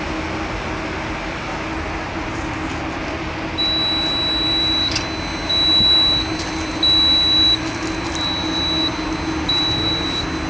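A building maintenance unit's warning beeper gives repeated high-pitched beeps, each about a second long with short gaps, starting about three and a half seconds in as the unit is worked from its control panel. Under it runs a steady low machinery hum, and a control switch clicks once about four and a half seconds in.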